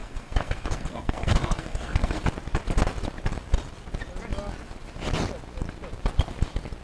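Street hockey play on a hard court: an irregular clatter of sharp knocks from sticks and ball hitting the court and each other, mixed with shoe steps, and faint distant voices of players.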